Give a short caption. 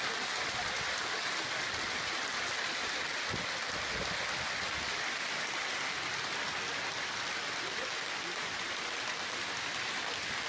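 Hailstorm: hail and heavy rain pelting the ground and parked cars, a dense steady hiss of countless impacts.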